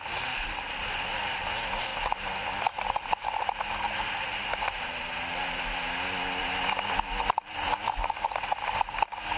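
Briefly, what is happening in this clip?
Motocross bike engine heard from the rider's helmet camera, revving up and dropping again and again as it is ridden hard round a dirt track.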